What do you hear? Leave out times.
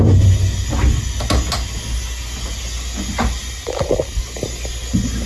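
Plastic takeout bag crinkling and rustling as it is handled, with scattered short crackles and clicks and a few louder handling noises.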